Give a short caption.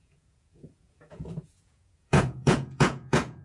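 A few soft handling sounds.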